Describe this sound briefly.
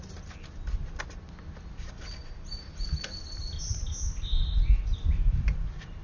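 Scattered light clicks and handling noise from electrical connectors being pulled off and swapped on hydraulic valve solenoids. A few bird chirps come through.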